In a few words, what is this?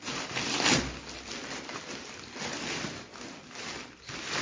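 plastic bag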